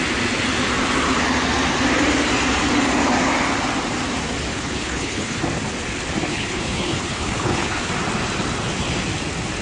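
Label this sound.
rain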